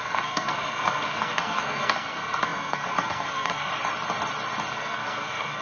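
Large audience applauding steadily, many hands clapping at once.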